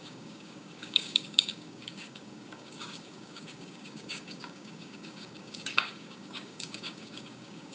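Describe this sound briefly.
A dog working a wooden treat puzzle.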